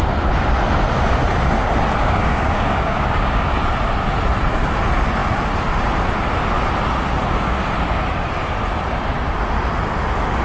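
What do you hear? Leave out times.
Boeing 737-800 airliner passing low overhead on landing approach.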